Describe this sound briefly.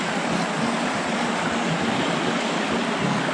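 Shallow mountain stream running over stones: a steady rushing of water.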